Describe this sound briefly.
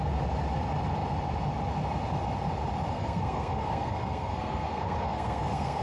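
Freight train hauled by an EF81 electric locomotive rolling past, its wagons' wheels clattering over the rail joints in a steady, loud rumble.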